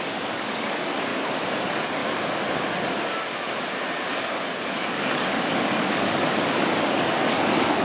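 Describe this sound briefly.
Ocean surf from a waist-high typhoon swell breaking on a sandy beach.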